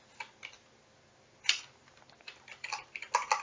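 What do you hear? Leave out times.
Computer keyboard typing.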